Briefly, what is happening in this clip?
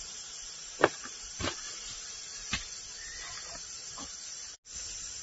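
Metal spade digging into earth and tipping soil into a plastic basin.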